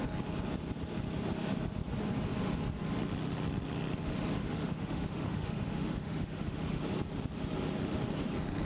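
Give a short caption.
Yamaha V-Star 1100 cruiser's V-twin engine running steadily at highway cruising speed, with wind rushing over the microphone.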